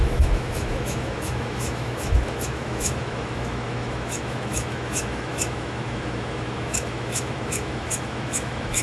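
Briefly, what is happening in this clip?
Large tailor's shears cutting through suit trouser fabric on a table: runs of short crisp snips as the blades close, in bursts of several with short pauses between.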